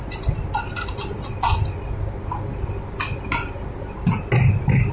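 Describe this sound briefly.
Irregular clicks, light metallic clinks and knocks from stainless-steel smart door lock parts being handled and fitted together.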